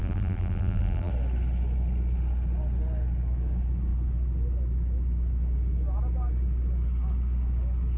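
A car engine idles steadily with a constant low hum, and scattered crowd voices are faintly heard over it.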